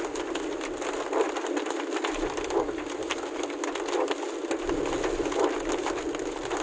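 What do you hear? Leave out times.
Heavy rain hitting a moving car's windshield and roof, heard from inside the cabin: many separate drop ticks over the car's steady running noise.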